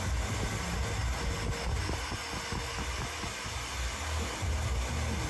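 Handheld hair dryer blowing steadily on a freshly airbrushed crankbait to dry the paint, with an uneven low rumble underneath.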